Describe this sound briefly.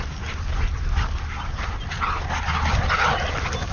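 Several dogs playing rough together.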